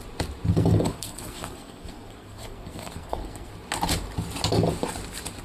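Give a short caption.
Cardboard shipping carton being pulled open by hand: torn cardboard rustling, scraping and crinkling as a boxed product slides out.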